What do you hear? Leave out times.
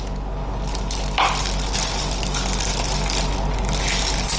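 Close mouth sounds of someone biting and chewing boiled chicken feet in Thai-style sauce, a string of short crunches and clicks from the crunchy skin.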